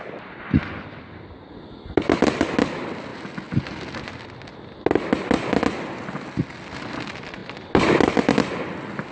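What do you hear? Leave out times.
Fireworks display.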